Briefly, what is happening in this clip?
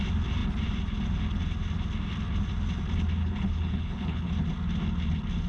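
Steady engine, tyre and wind noise heard from a motorcycle riding at road speed.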